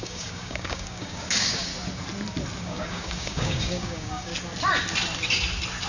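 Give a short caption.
Hoofbeats of a pony cantering and jumping on indoor arena footing, with scattered sharper knocks.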